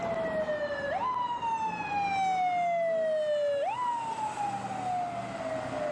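Ambulance siren sounding as the ambulance drives past: a loud tone that jumps up quickly and then slides slowly down over nearly three seconds, twice, over road noise.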